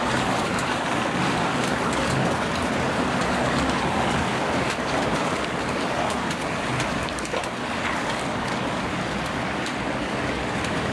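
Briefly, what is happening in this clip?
Food frying in oil in a large pilaf cauldron: a steady sizzle with scattered crackles and pops.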